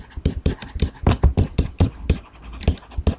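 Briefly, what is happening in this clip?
Stylus writing on a tablet screen: a quick, irregular run of short taps and scratches as words are handwritten.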